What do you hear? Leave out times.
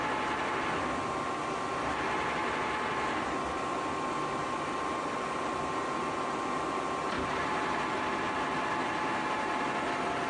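Webster & Bennett vertical turret lathe running under power, its 48-inch chuck table turning, with a steady hum and gear whine from the drive.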